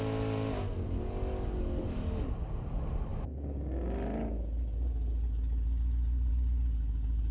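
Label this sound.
truck engine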